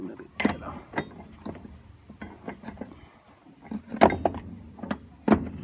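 Rough castings for a Climax locomotive knocking against each other and the wooden crate as they are shifted and packed in by hand: a series of irregular knocks, the loudest a little past four seconds and about five and a half seconds in.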